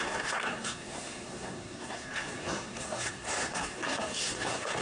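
Paper pages of old ledgers being turned by hand, rustling and flapping in short irregular bursts, the loudest about half a second in.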